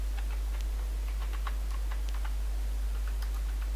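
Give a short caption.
Typing on a computer keyboard: about a dozen separate key clicks at an irregular pace.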